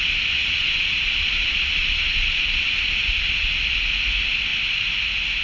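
Steady rushing hiss of wind over a roof-mounted camera on a moving car, over a low rumble of the tyres on the road.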